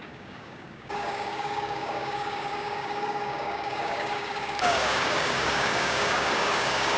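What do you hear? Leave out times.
Small quadcopter drone's motors and propellers running with a steady high hum.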